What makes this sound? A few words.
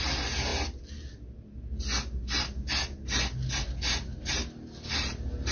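spray can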